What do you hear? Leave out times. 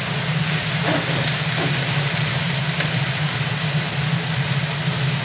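Cabbage and vegetables sizzling in oil in a hot iron wok over a gas flame as they are stirred with chopsticks, with a few faint clicks, over a steady low hum.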